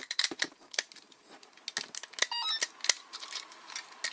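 Hard plastic clicks and rattles as the rotor pods of a Dekaranger Robo patrol helicopter toy are handled and snapped onto its body. The clicks are densest in the first second, with a brief high chirp about two and a half seconds in.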